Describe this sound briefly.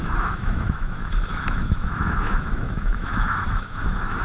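Kayak paddling through fast, choppy river water: the paddle blades splash in an irregular rhythm and the water rushes and slaps against the hull, with wind rumbling on the microphone.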